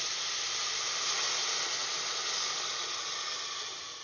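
Milk being poured into a hot pot of melted butter, sizzling steadily and dying down near the end.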